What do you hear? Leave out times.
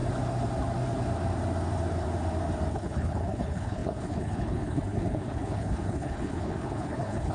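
Motorcycle riding at steady road speed: wind and road noise over the microphone with the engine running underneath.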